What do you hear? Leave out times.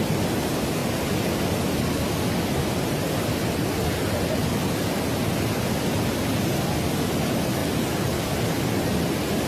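Loud, steady rush of a muddy flash-flood torrent pouring down a street, the roar of a creek that has burst its banks.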